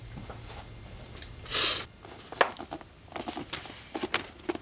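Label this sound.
telephone bell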